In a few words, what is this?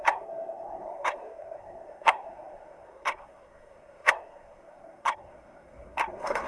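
clock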